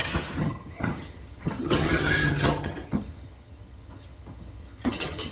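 Kitchen handling sounds: a metal clatter of utensils at the start, a knock about half a second in, then a short scrape like a drawer or pot sliding, before it goes quiet.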